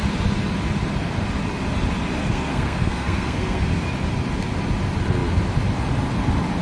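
Steady low background rumble with a faint hum, unchanging throughout.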